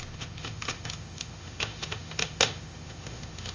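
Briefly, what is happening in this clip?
A small Phillips screwdriver backs out the metal hinge screws of a Samsung Chromebook XE525QBB. It makes irregular sharp clicks and taps as the bit and screws knock against the hinges and case, over a faint steady hum.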